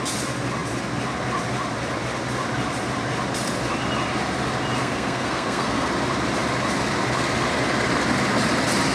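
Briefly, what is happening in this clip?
Diesel locomotive hauling stainless-steel passenger coaches into a station.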